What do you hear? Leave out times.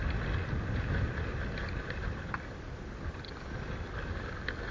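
Outdoor wind rumble on the microphone.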